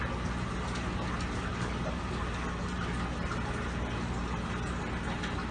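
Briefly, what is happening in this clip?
Aquarium water trickling and dripping as hands work in the tank and lift out a moss ball, over a steady low hum.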